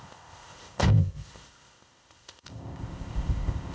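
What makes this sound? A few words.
car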